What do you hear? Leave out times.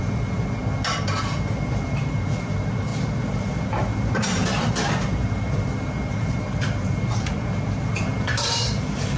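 Metal cutlery clinking against stainless steel dishes.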